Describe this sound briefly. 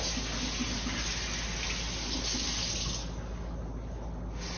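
Kitchen faucet running into a sink as hands are rinsed under the stream.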